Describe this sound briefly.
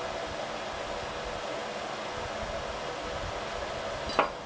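A steady mechanical hum like a running fan.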